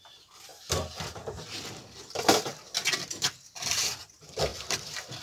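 Ferrets scrabbling and shifting about in a wooden box: irregular scratching and scuffling with a few sharper knocks, the loudest about a second in and midway through.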